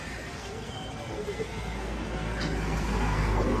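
Road traffic passing on a busy street: a steady low rumble of vehicles that grows louder over the last couple of seconds, with faint voices in the background.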